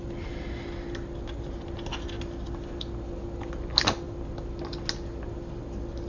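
Small clicks and crinkles of cellophane-wrapped plastic gouache paint pans being handled and lifted out of a plastic storage tray, with a sharper click about four seconds in.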